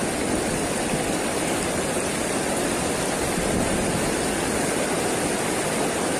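River water rushing over a concrete weir and spilling down its face in white water, a steady rush.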